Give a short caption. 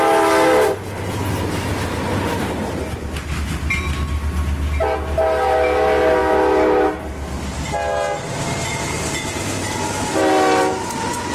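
CSX diesel freight locomotives passing close by, their air horns sounding in a series of blasts.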